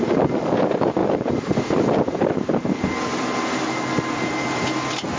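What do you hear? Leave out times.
Bonadeo 368 center console boat running under way: a steady engine note with a high tone over rushing wind and water.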